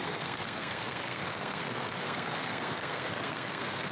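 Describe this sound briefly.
Steady rain hissing on the shelter, with a wood fire crackling under a cast iron skillet.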